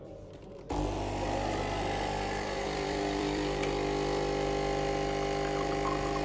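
Capsule espresso machine's pump starting about half a second in and running with a loud, steady buzz as it forces water through the capsule to brew a coffee.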